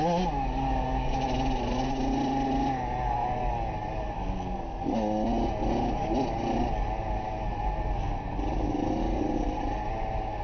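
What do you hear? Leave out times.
A vehicle engine being revved up and down over and over.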